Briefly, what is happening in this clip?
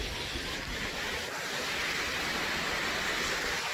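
Steady rush of a waterfall cascading down a rock face, with uneven wind rumble on the microphone.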